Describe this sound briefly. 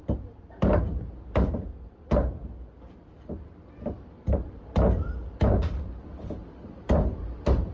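A machete chopping into a green coconut on a wooden board: a string of about fourteen sharp whacks, irregularly spaced, some in quick pairs.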